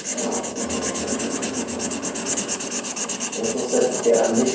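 Green felt-tip marker scribbling on paper, colouring in with rapid, even back-and-forth strokes.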